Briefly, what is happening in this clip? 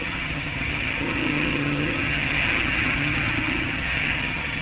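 Dirt bike engine on a trail ride.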